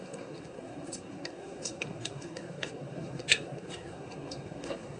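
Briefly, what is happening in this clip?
Close-up eating sounds: crunching and chewing of crisp green mango and boiled greens, with sharp clicks of chopsticks and a spoon against ceramic bowls and plates.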